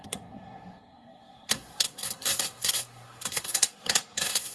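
Forney 190 MIG welder arc crackling and sputtering in a series of short welds with brief pauses, starting about one and a half seconds in. A low hum runs under the longer welds.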